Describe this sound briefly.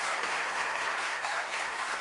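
Conference audience applauding steadily, many hands clapping at once, in a large hall at the close of a talk.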